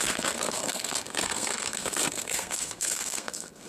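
A sheet of notebook paper crinkling as it is folded and creased by hand. It is loudest in the first moment and gets sparser and quieter near the end.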